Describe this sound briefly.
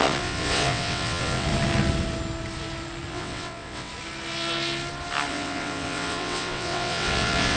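SAB Goblin 700 electric radio-controlled helicopter in flight: a steady whine from its motor and rotor blades that rises and falls in pitch as it manoeuvres overhead.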